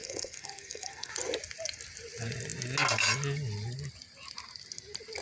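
Oil sizzling steadily in a pan as whole boiled potatoes deep-fry. There is a brief loud clatter about three seconds in and a low wavering hum in the background around the same time.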